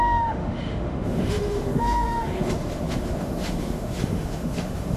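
Two identical short bird calls, each a steady single note, about two seconds apart, over faint outdoor ambience. From about three and a half seconds in comes a run of light, evenly spaced footsteps.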